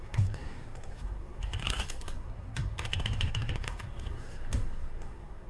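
Typing on a computer keyboard: scattered keystrokes, with a quick run of them around the middle.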